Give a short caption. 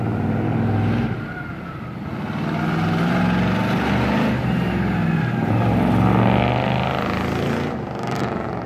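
Engine of a monster-truck school bus driving a circuit on its big off-road tyres. It revs up and eases off several times, rising and falling in pitch as the bus speeds up and slows.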